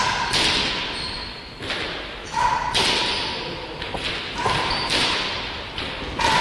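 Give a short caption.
Rally of a hard ball in an enclosed walled court.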